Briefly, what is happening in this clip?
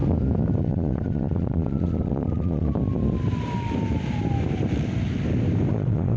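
Wind buffeting a phone microphone, a loud, steady rumble.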